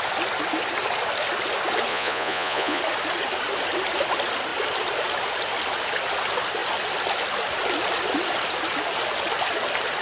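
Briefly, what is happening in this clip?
Steady rushing, stream-like water.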